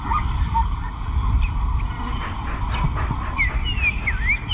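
Male lion panting, winded after a chase. A few short bird chirps rise and fall near the end.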